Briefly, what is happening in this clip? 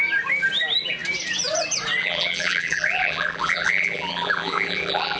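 White-rumped shamas (murai batu) singing in competition: a dense, unbroken chorus of overlapping whistles, trills and chatter from many birds at once.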